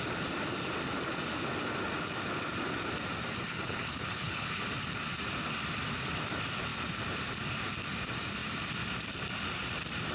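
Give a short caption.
Motorcycle running at highway speed, heard from a camera mounted on the moving bike: a steady rush of wind over the microphone mixed with a steady engine drone.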